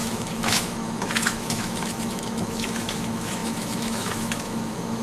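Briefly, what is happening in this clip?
Wooden spatula stirring crab pieces through thick masala in a stainless steel pan, the mix frying with no water added: a steady sizzle with frequent short scrapes and knocks against the pan. A faint steady hum runs underneath.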